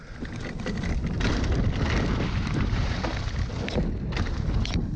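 Wind buffeting the microphone and the rumble of a mountain bike's tyres rolling fast down a dirt trail through fallen leaves, rising in the first second. Sharp rattles and knocks from the bike over bumps come near the end.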